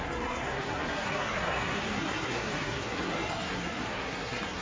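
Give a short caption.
Sea surf.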